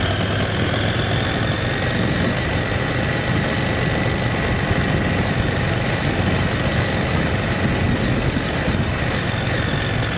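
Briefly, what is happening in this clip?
A vehicle's engine running on the move, a steady low drone with higher whining tones that slowly rise and fall in pitch, over a constant rush of road noise.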